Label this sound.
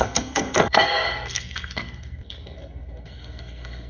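mixing bowl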